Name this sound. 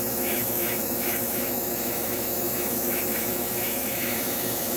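airbrush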